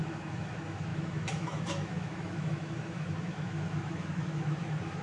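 Steady low hum of a small motor, with two faint clicks about one and a half seconds in.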